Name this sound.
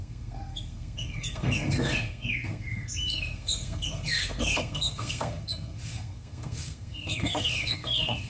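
saltator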